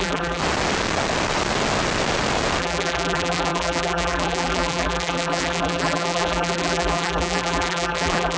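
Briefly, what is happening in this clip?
Loud, steady wind rush over the microphone of a camera on a Honda Deauville NT650V motorcycle travelling at motorway speed, with no engine note standing out from the noise.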